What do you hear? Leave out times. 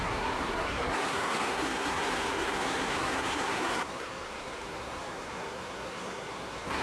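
Shallow river water rushing over a stony bed: a steady rushing noise, its level shifting a little from shot to shot.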